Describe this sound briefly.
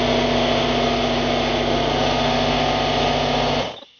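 Lidl Parkside PKZ 80 C5 compact piston-compressor air pump running steadily while inflating a car tyre.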